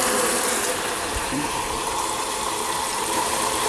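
Water running steadily from a pull-out kitchen faucet's spray head into a plastic pail in the sink, flushing the newly connected supply lines.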